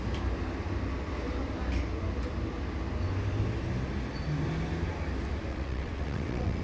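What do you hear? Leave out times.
Steady low rumble of background noise, with a few sharp light clicks of metal parts and screws being handled.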